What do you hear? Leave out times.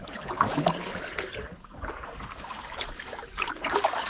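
Kayak paddle strokes.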